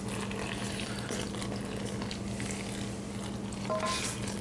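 Wooden spoon stirring water into flour in a stainless steel mixing bowl: a faint scraping rustle as a thin stream of water is poured in, with a single sharp knock about a second in and a short squeak a little before the end. A steady low hum runs underneath.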